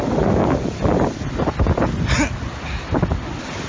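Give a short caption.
Surf breaking and washing against the rocks of a jetty, with wind buffeting the phone's microphone.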